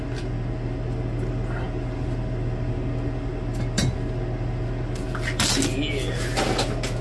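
Steady low electrical hum with a thin whine above it, then a few knocks and clatters as containers are handled and set down on the wooden bench about five and a half seconds in.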